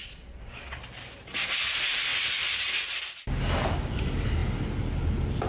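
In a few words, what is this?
hand sanding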